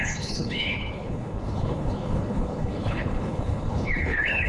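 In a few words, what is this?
bird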